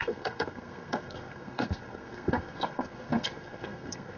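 A Siamese cat gives one short meow right at the start, followed by a scatter of faint clicks and taps.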